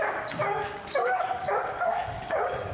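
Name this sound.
dog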